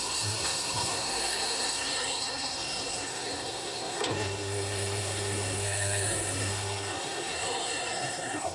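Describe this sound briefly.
Citizen Cincom B16E Swiss-type sliding-headstock automatic lathe running, cutting a brass workpiece: a steady machine hum under several high spindle and cutting whines. The sound changes abruptly a few times with a click as it moves between operations: threading, screw machining and cut-off.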